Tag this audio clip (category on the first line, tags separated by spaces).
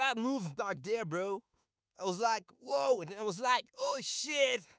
Speech > Solo speech
2025 20s A2WS Adult August Cardioid Dude English-language France FR-AV2 In-vehicle Male mid-20s Mono RAW Single-mic-mono SM57 Surfer Tascam VA Voice-acting